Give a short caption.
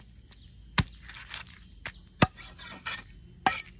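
Meat cleaver chopping a raw chicken into pieces on a wooden tree-stump chopping block.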